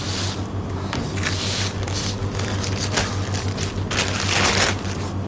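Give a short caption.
Irregular rustling and crinkling of a plastic cake collar and baking paper being handled, in short bursts with a couple of light knocks, over a steady low hum.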